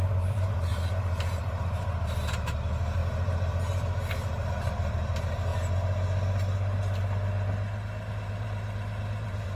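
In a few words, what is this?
bulldozer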